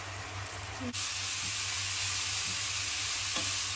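Red rice with tomatoes sizzling in a frying pan as a wooden spoon stirs it. The sizzle steps up louder about a second in, over a low steady hum.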